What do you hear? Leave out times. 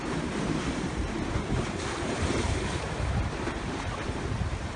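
Surf washing against jetty rocks, with wind buffeting the phone's microphone.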